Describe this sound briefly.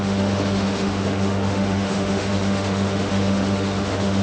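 Cloth and steel wool rubbing in quick scrubbing strokes over a wooden tabletop wet with furniture stripper, under a steady low hum.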